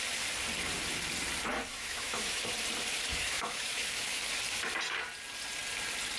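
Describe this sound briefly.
Flour-dredged hake fillets sizzling in hot oil in a frying pan as they are seared.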